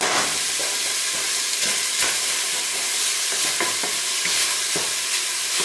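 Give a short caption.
Diced onion sizzling in a lightly oiled stainless steel pot, being browned while a wooden spatula stirs it, with irregular scrapes of the spatula against the pot.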